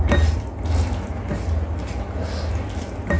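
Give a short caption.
Rice being mixed by hand with mustard gravy on a ceramic plate: soft wet squelching and a few light clicks against the plate, over a steady low hum.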